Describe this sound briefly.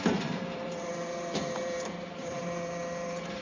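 Aluminum chip hydraulic briquetting press running: a steady hum from its hydraulic power unit, broken by sharp metal clanks several times as the press works and briquettes move along the output chute.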